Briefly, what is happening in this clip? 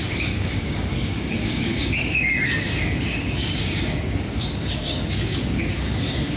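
Bird calling.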